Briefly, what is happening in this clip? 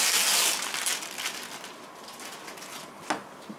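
Protective plastic film being peeled off a polycarbonate hollow-board panel.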